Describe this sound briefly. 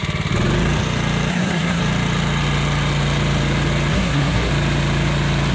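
Honda HSS928 tracked two-stage snowblower's single-cylinder engine running steadily while the machine clears wet, slushy snow.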